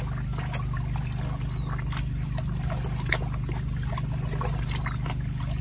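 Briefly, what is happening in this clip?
Water sloshing and trickling as a gold pan is swirled and washed in muddy water, with scattered small splashes. Underneath, a small Robin engine runs with a steady low drone.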